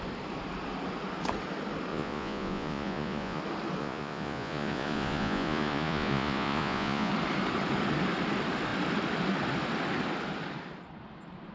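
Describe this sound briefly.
Shallow river water rushing over stones, growing louder.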